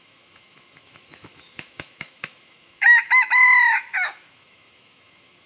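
Red junglefowl rooster crowing once in four clipped parts (two short notes, a longer one, then a short final note). It is preceded by a few sharp clicks.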